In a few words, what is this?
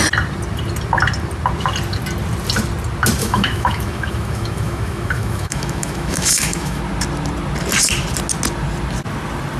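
water tap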